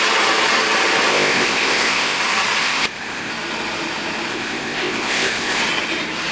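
Hot water poured into semolina roasted in ghee in a hot stainless steel kadai, hissing and sizzling loudly. The hiss drops sharply a little over two and a half seconds in, as the pouring stops, leaving a quieter sizzle of the bubbling mixture.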